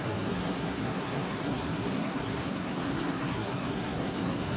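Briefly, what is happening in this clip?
Steady, even rushing noise with no distinct events: railway-station platform ambience.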